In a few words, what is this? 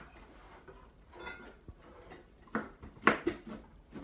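knife chopping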